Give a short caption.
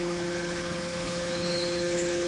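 Scrap metal baler's hydraulic power unit (electric motor driving the hydraulic pump) running with a steady whining hum while the rams push.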